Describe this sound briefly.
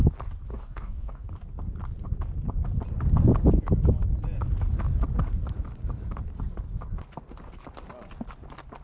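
Horses' hooves clip-clopping on a dirt trail at a walk, a steady run of dull knocks.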